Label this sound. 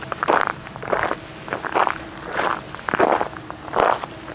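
footsteps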